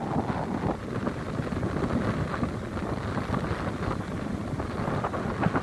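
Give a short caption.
Surf washing on a sandy beach, a steady, uneven rush of breaking waves, with wind buffeting the microphone.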